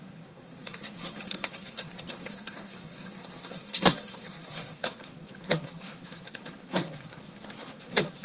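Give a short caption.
Keys jangling and a door lock being worked: a string of sharp metallic clicks.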